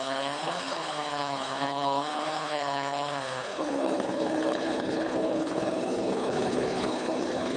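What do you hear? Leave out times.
Chainsaw cutting into a coconut palm trunk at full revs, its pitch wavering as the chain bites.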